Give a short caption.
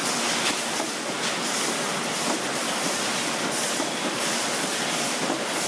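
Loud, steady clatter and rattle of factory machinery on a semi-automatic corrugated-board pre-feeder line.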